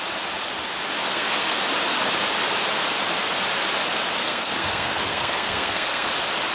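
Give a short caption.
Steady rain falling, an even hiss of many drops.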